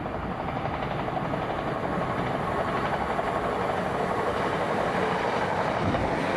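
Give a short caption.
Diesel multiple-unit passenger train running along the line past a station platform.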